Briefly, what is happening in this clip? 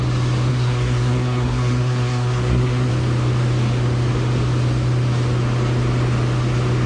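A 115 hp outboard motor runs steadily at cruising speed, its low drone unchanging, over the rush of water and wind as the boat planes.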